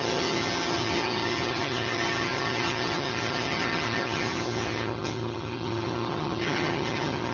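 1940s Corley circle sawmill running, a steady mechanical noise with a low hum underneath. About four and a half seconds in, the upper hiss drops away for a second or so, then comes back.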